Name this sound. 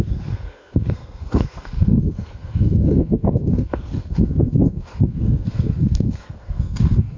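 footsteps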